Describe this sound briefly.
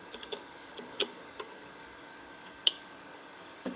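Scattered small clicks and light taps from a barrel power plug being pushed into the jack of a DIY LC meter kit and the board being handled as it powers up and calibrates.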